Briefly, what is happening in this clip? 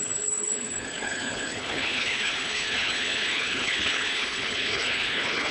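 HiKOKI RP250YD dust extractor running, drawing air through its hose and a Miyanaga dust pad with a steady rushing hiss.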